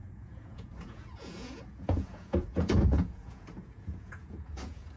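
Wooden RV cabinet door being handled and shut: a short hiss about one and a half seconds in, then several knocks and bangs, the loudest about three seconds in, and a couple of light clicks near the end.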